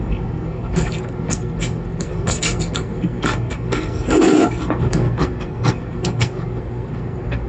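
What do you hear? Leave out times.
Close-up eating sounds of slurping cold naengmyeon noodles and chewing: a run of small wet mouth clicks and smacks.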